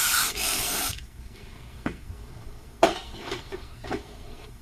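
A one-second hiss of aerosol spray onto the milling vise, followed by a few light clicks and scrapes as a bristle brush sweeps metal chips across the mill table.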